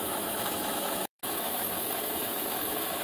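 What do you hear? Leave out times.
CNC milling machine running, its spindle turning a small end mill as it cuts a pocket into a metal mould-core plate: a loud, steady machining noise.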